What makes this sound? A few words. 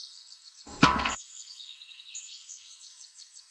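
cement mixer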